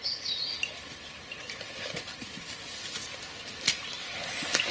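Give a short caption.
Splashing and sloshing as a person and dogs wade through a shallow stream, in two spells.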